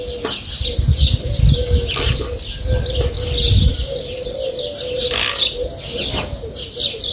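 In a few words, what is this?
scraping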